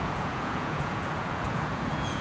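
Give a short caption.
Steady distant traffic rumble, an even outdoor noise with no single vehicle standing out.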